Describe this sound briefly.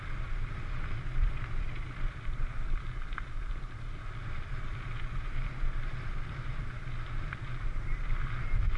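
Mountain bike ridden fast over gravel double-track, recorded on a bike-mounted GoPro: steady wind buffeting on the microphone over the rumble of knobby tyres on gravel.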